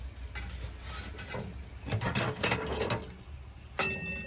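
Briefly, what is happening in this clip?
Metal clanking and scraping at a wood-burning stove: rebar pokers knocking and scraping against the iron hob rings while the fire is stirred.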